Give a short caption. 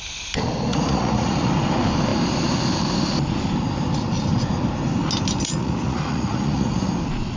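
Handheld butane gas torch: a few sharp ignition clicks.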